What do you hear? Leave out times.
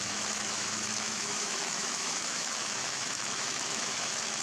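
Twin-engine wide-body jet airliner taxiing in heavy rain: a steady hiss of jet engine noise and rain.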